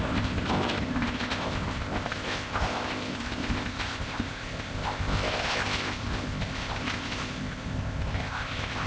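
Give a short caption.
Yamaha Enduro 15 two-stroke outboard motor running steadily, driving a small open boat under way, with wind buffeting the microphone and water rushing and splashing along the hull.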